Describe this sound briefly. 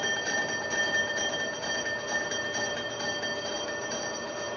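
Metal lathe running and turning the rim of a welded aluminium alloy wheel, with steady high ringing tones over the noise of the cut.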